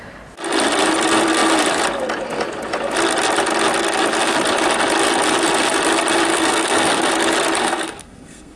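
Bernina electric sewing machine stitching a seam: it starts under a second in, runs at a steady speed and stops about eight seconds in.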